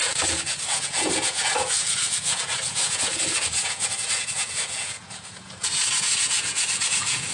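Stiff-bristle brush scrubbing the car's inner wheel-arch panel in rapid back-and-forth strokes, with a short pause about four and a half seconds in before scrubbing resumes.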